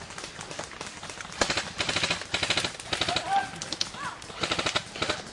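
Airsoft rifles firing several short full-auto bursts, a rapid clatter of shots starting a couple of seconds in and stopping shortly before the end.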